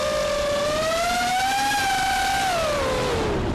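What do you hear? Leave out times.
FPV quadcopter's electric motors and propellers whining, the pitch rising and falling with the throttle, over a steady rush of wind, as heard from the drone's own camera.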